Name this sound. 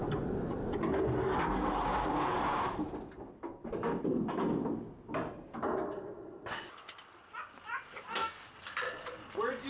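diesel engine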